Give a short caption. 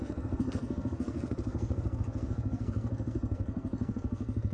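A dirt bike's engine running close by as it rides a rough forest trail.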